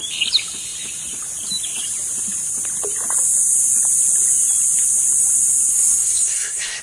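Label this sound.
water birds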